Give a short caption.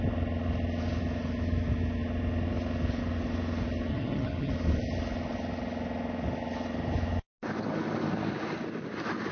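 Boat engine running steadily: a low, even hum.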